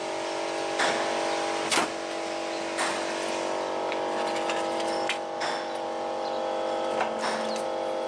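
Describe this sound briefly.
Donaris Puma EA hydraulic band sawmill running with a steady hum from its motor and hydraulic pump, while its hydraulic chain log turner handles the log with scattered knocks and clicks.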